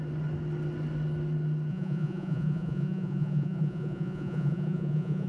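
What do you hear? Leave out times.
Boeing 737-900 jet engines and airframe heard from the cabin over the wing during the landing rollout.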